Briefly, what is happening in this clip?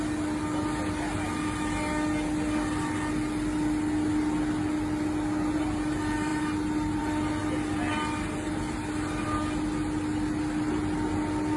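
CMS Selexx Pal CNC router running, its spindle giving a steady tone over a dense machine noise.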